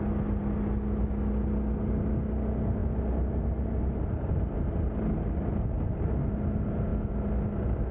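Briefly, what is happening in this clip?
TVS Apache RR 310 motorcycle's single-cylinder engine running at a steady cruise while being ridden, under a constant dense rush of noise. The engine's hum dips and returns a few times as the revs change a little.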